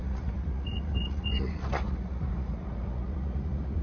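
Power liftgate of a 2022 Infiniti QX50 opening: three short high beeps about a second in, a click, then the liftgate motor running as the tailgate rises, over a steady low hum.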